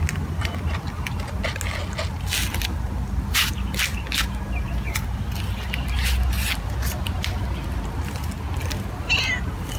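Scattered sharp clicks and crackles over a low rumble, with a short cat meow near the end.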